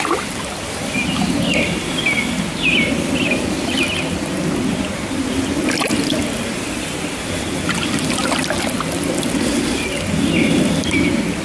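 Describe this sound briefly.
Canoe paddle strokes through still creek water.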